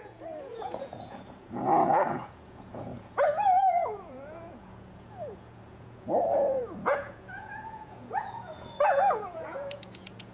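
Young Alaskan Malamute puppies whining and yelping: a string of short calls, each bending up and down in pitch, with pauses between them.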